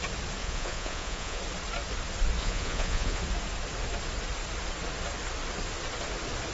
thunderstorm - Propach, thunderstorm
recorded june 1, 2008 - project: "hasenbrot - a private sound diary"